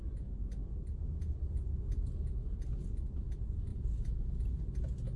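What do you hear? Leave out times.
Steady low rumble of a vehicle's engine and the surrounding road traffic while crawling along in town traffic.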